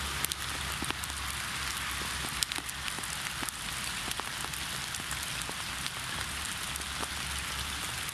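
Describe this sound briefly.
Steady rain falling, a fine hiss dotted with many small drop ticks over a low rumble.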